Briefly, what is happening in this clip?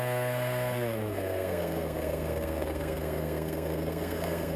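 Engine and propeller of an RC Extra 260 model aerobatic plane in flight, heard from a camera mounted on the plane.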